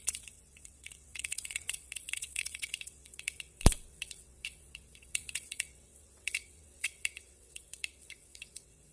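Tempering seeds popping and crackling in hot oil in a black iron kadhai: quick sharp pops, thick at first and thinning out toward the end, with one much louder knock about three and a half seconds in.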